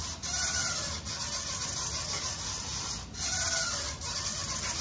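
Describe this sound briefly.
Seated chest-supported row machine being worked through a set of slow reps, its mechanism rubbing and clicking.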